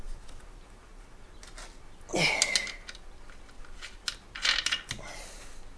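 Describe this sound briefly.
Scattered light clicks and knocks of steel suspension parts being handled and moved on a workbench.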